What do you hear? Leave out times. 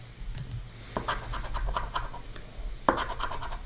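The coating of a scratch-off lottery ticket being scraped off with the edge of a poker chip, in short bursts of rapid strokes with brief pauses between them.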